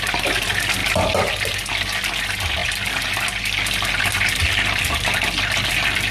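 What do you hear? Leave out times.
Steady background hiss.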